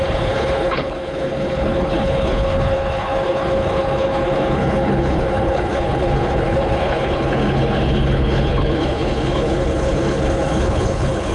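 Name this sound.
track loader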